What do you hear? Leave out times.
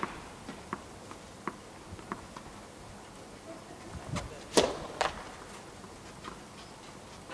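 Tennis ball bounced on the court before a serve.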